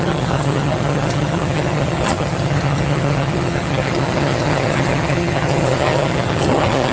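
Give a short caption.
Mercedes C63 AMG's 6.2-litre V8 through an IPE aftermarket exhaust, idling steadily with a deep even note. Later the car pulls away, the exhaust note rising and falling.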